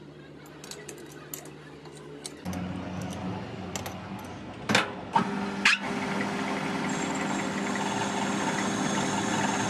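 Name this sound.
machine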